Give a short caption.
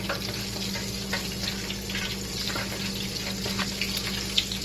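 Chicken frying in hot oil in a skillet: a sizzling hiss full of small crackles that grows gradually louder.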